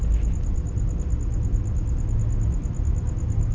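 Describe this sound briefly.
A few faint clicks and rattles as clips and connectors are worked by hand on top of a car's gearbox, over a steady low hum and a rapid, even high-pitched chirping.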